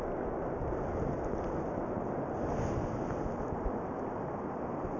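Loud churning river water and low rumble right at the microphone, steady throughout, as the camera is held in the water at a salmon being released from a landing net.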